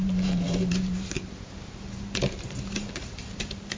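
Small sharp clicks and taps from handling a deck of tarot/oracle cards, three of them spaced about a second apart, over a low steady hum that drops off about a second in.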